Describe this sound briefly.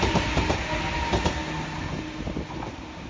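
JR Kyushu 103 series electric train passing close by, its wheels clattering over the rail joints.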